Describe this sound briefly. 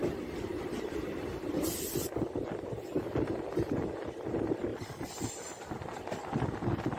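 Diesel-electric multiple unit (DEMU) passenger train rolling out of a station and gathering speed, heard from the open doorway: its wheels knock irregularly over the rail joints.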